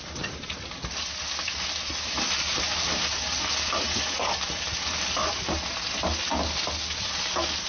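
Boiled potato pieces sizzling in oil in an aluminium kadai while a metal spoon stirs them, with a steady hiss of frying and the spoon knocking and scraping against the pan about once a second in the second half.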